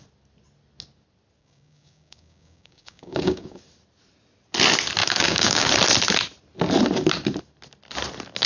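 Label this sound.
snack bag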